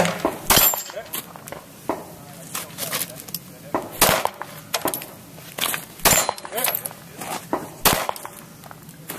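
Four single handgun shots, each a sharp, loud crack. The first comes about half a second in; the other three follow near the middle and later, about two seconds apart.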